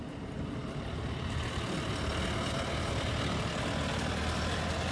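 Farm tractor engine running with a steady low hum, getting gradually louder as it approaches.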